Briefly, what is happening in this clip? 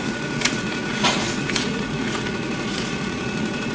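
Kitchen clatter: a few light knocks and clicks.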